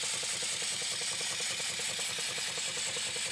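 Homemade single-cylinder live steam engine (2.75-inch bore, 3-inch stroke) running steadily under steam, its exhaust chuffs and moving parts making a rapid, even beat over a continuous steam hiss. The engine is brand new on its first run, not yet broken in, which its builder expects to make it run rougher for now.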